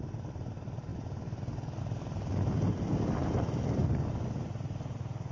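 Steady low rumble of a moving vehicle's engine and road noise, heard from on board.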